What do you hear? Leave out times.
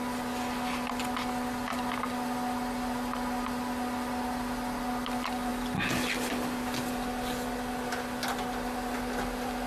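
Steady hum of the Tektronix TDS 340 oscilloscope's cooling fan running with a normal sound, its hub cleared of dust. Scattered light clicks and knocks of handling cut in.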